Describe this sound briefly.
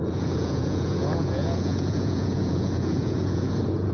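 Car interior while driving: steady low engine and road rumble.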